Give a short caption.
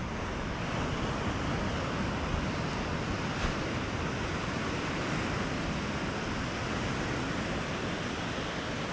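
Ocean surf breaking and washing onto a beach: a steady rush of waves with no clear pauses.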